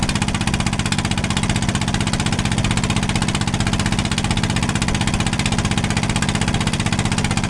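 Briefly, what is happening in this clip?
Boat engine running steadily under way, an even mechanical drone over the rush of wind and water.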